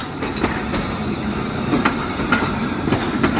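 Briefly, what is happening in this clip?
Abu Qir passenger train's coaches rolling past on the rails, wheels clicking over the rail joints.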